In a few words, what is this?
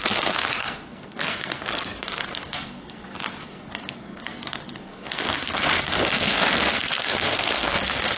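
snack bag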